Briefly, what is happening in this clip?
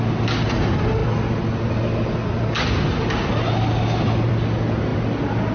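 Alstom R160A subway train standing at a station with its doors open, its air-conditioning and electrical equipment giving a steady low hum.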